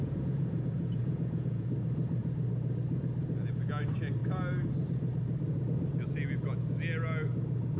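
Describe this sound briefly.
Lexus 3UZ-FE V8 idling steadily at about 900 rpm, still warming up.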